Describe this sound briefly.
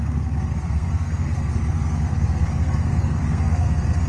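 Ford V8 of a 1970 Ford Club Wagon van idling steadily.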